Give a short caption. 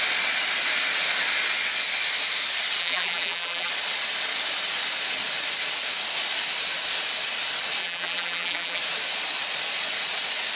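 Plasma cutter torch hissing steadily as it cuts, an unbroken high-pitched rushing hiss.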